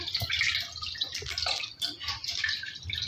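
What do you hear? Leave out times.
Milk poured from a steel bowl into a non-stick frying pan, splashing and trickling unevenly in bursts, with a few sharp taps.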